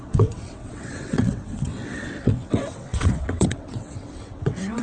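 Irregular knocks and clunks of someone climbing a ladder as shoes and hands strike the rungs, with rubbing from a handheld phone. The sharpest knocks come about half a second in and in a quick cluster two and a half to three and a half seconds in.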